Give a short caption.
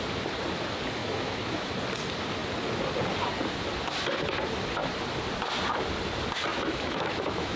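Steady rushing of a forest stream.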